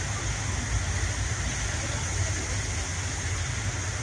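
Torrential rain pouring down and floodwater running along a street: a steady, even hiss with a low rumble underneath.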